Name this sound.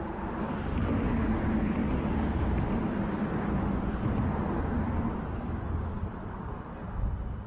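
vehicle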